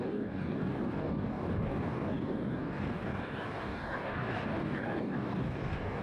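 Steady rush of wind buffeting the microphone of a camera carried by a paraglider pilot in flight; the sound is the airflow of gliding through the air.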